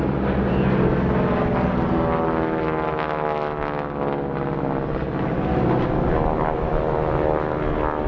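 North American T-6 Harvard's Pratt & Whitney R-1340 Wasp radial engine and propeller passing over in flight: a loud, steady drone whose pitch slides gradually lower as it goes by.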